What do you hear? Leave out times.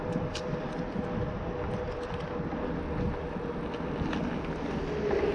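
Bosch Performance Line Cruise mid-drive motor whining steadily under pedal assist on a moving e-mountain bike, over tyre and wind noise.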